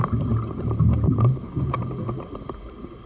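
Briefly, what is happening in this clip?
Scuba diver breathing through a regulator underwater.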